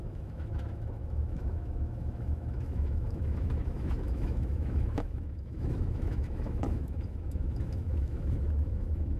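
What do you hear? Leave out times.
Toyota Hilux/SW4 being driven, heard from inside the cabin.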